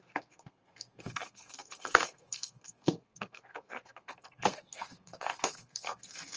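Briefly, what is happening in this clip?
Trading-card boxes being unwrapped and opened by hand: wrapping torn off with crackling and crinkling, among irregular knocks of cardboard boxes and lids being handled.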